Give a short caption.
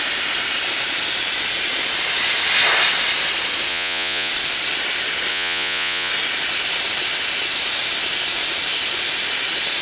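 Dry ice blaster nozzle jetting compressed air and dry ice pellets in a loud steady hiss as it strips chewing gum off a subway car's floor, with a few brief louder surges.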